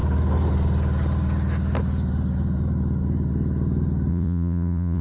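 A 2008 Polaris RZR 800 EFI's twin-cylinder four-stroke engine idling steadily and running nicely, with no revving.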